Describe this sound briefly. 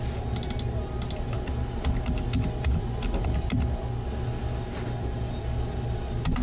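Typing on a computer keyboard: scattered, irregular keystroke clicks.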